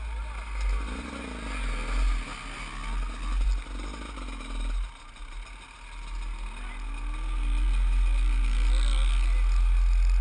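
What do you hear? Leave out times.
Dirt bike engine running under a heavy low rumble.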